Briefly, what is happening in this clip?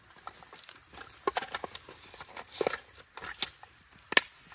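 Handling noise of a small fire kit being gone through: scattered clicks, taps and rustles as a small tin and a leather pouch are opened and their contents handled over a canvas bag.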